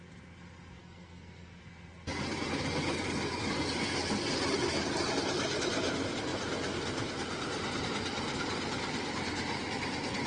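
Kubota DC-105 combine harvester running as it cuts rice: engine drone with the steady mechanical rattle of the cutter and threshing gear. It is distant for about the first two seconds, then suddenly much louder and close.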